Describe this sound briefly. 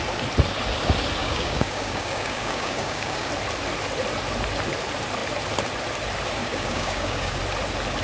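Steady rain falling on leaves, mixed with the rushing of a small mountain stream swollen by the rain, with a few sharper drop hits now and then.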